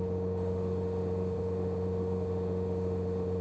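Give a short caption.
Small 3 hp outboard motor running steadily under way, pushing a small boat along at cruising speed.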